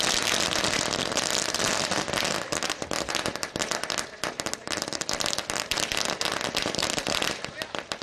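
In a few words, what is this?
firecrackers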